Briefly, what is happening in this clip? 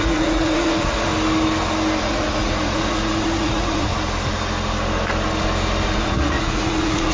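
1988 Ford Mustang LX's 2.3-litre four-cylinder engine idling steadily.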